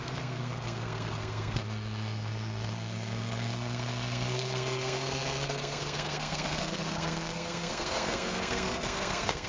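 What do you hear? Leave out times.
In-car sound of a race car's engine under full throttle.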